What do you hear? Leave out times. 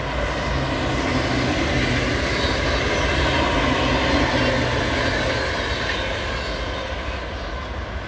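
Two coupled NS ICMm 'Koploper' electric intercity trainsets passing at speed.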